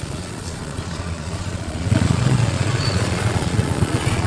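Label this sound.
vehicle engine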